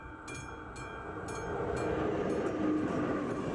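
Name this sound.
crossing bell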